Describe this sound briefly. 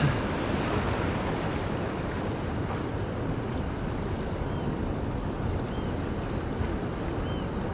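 Surf.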